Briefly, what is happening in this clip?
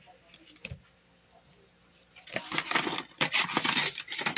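Paper and card packaging being handled and torn: several short bursts of rustling and ripping.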